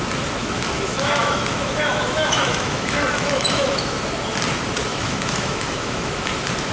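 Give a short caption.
Basketballs bouncing irregularly on a hardwood gym floor as several players dribble and pass at once, with players' voices calling out in the background.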